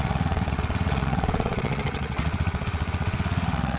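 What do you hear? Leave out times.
Portable generator's 15 hp Briggs & Stratton engine running steadily.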